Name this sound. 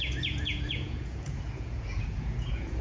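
bird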